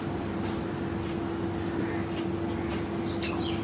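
Steady machine hum with one constant tone over a low rumble, with a few faint high bird chirps near the end.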